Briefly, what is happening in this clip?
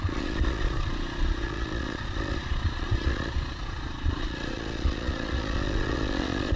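Husqvarna dirt bike engine revving up and down as the bike is ridden hard along a rough trail, the pitch rising and falling with the throttle, with frequent low knocks and clatter from the bike bouncing over the ground.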